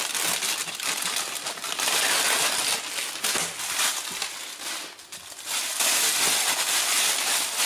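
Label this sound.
plastic bag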